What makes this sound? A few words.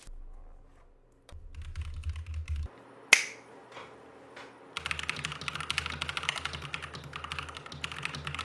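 keyboard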